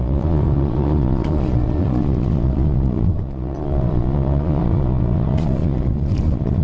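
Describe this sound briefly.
BMW F30 330i's 2.0-litre turbocharged four-cylinder engine heard from inside the cabin, pulling hard with its pitch rising and falling again and again over steady tyre and road noise.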